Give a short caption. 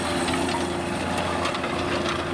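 Belarus MTZ 3022 tractor's diesel engine running steadily under load as it pulls a disc harrow through the soil.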